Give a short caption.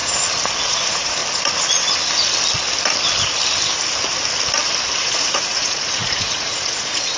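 Sliced onions sizzling in hot oil in a steel kadai.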